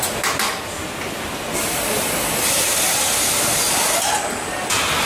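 Automated wheel-and-tyre assembly machinery running: a few sharp mechanical clicks near the start, then a steady hiss for about two seconds past the middle, with another click partway through it.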